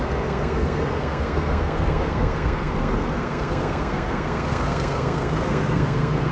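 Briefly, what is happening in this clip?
Steady street traffic: passing cars and other road vehicles make a continuous rumble and hum.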